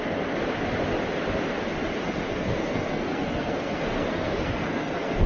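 Wind blowing across the microphone over a steady rushing hiss, with a sharper gust about five seconds in.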